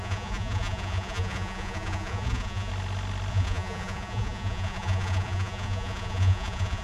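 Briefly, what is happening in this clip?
Takeuchi TB235-2 mini excavator's diesel engine running steadily under load, with a higher whine that comes and goes, as the machine works its bucket to drag itself out of the mud.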